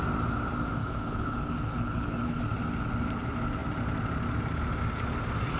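Pickup truck engine idling with a steady low rumble, under a steady high drone of cicadas.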